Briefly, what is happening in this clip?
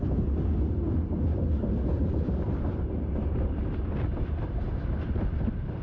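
Freight train wagon rolling along the track, heard from on board: a steady heavy rumble with the clickety-clack of wheels over rail joints.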